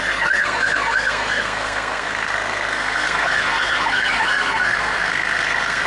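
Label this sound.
siren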